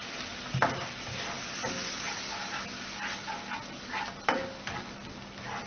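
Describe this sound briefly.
Tomato and soy sauce sizzling in a nonstick wok while a plastic spatula stirs it, with repeated knocks and scrapes of the spatula against the pan.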